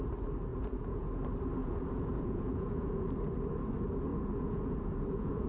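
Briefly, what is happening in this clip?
Steady wind rush and road rumble on a moving camera's microphone, with a faint steady whine and occasional light ticks.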